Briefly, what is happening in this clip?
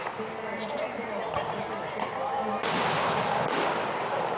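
Aerial fireworks shells bursting overhead.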